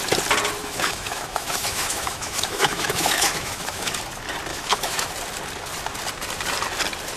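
Baby Angora rabbits shuffling about in hay in a cardboard box: faint rustling with scattered light scratches and clicks of small claws.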